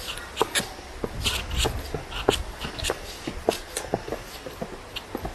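Footsteps and scuffing on a forest path: irregular short clicks and knocks, a few each second, over a low rumble.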